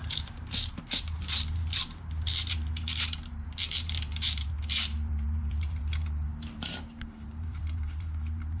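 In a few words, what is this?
ratchet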